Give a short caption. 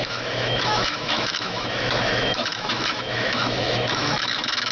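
Stepper motors of a homemade CNC laser engraver driving the laser head in short, jerky moves: a rapid, irregular buzzing and clicking over a steady low hum.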